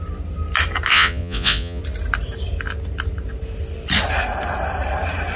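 Scissors snipping paracord a few times, then a jet torch lighter clicks alight about four seconds in and its flame hisses steadily.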